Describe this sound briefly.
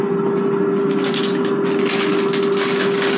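Air fryer fan running with a steady hum.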